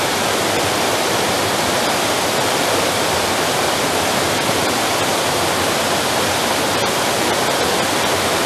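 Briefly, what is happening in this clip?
Steady rush of a mountain creek's water spilling over rock in a small cascade into a pool.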